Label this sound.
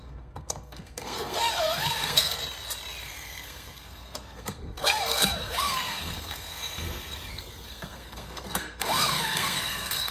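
electric drill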